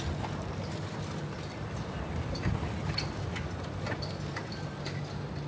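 Street ambience on foot: a steady low hum with scattered, irregular sharp clicks and taps, about ten in all, the loudest a pair of knocks about two and a half seconds in.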